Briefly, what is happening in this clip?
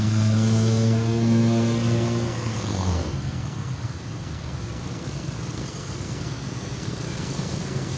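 Road traffic: cars and motorbikes passing.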